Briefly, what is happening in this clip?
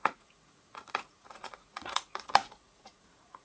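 Irregular small clicks and taps of a screwdriver and metal parts as the screws of a motherboard's CPU socket retention bracket are undone and the bracket is lifted off.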